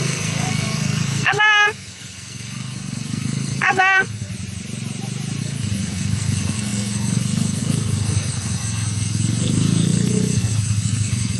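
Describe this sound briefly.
Small ATV engine running steadily as the quad circles a dirt track at a distance.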